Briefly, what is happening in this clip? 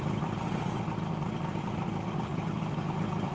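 1972 Mercury 115 'Tower of Power' inline-six two-stroke outboard running steadily at idle with its cowling off, on its first startup.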